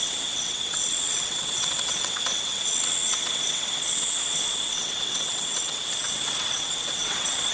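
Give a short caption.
Insect chorus: one steady high trill runs throughout, and several still higher chirping calls swell and fade over it.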